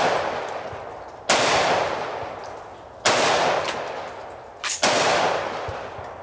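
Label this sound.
gunshot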